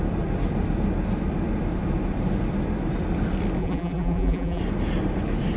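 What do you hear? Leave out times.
Steady, loud low rumble inside a parked minivan's cabin, its engine left running to keep the heat on in the cold.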